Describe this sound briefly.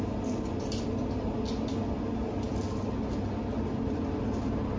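Boiled egg being peeled by hand: faint, irregular crackles and ticks of the shell breaking away, over a steady low background hum.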